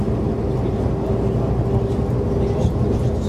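Scania Enviro 400 double-decker bus heard from inside the passenger saloon while driving along: a steady engine and road rumble with a steady mid-pitched whine over it.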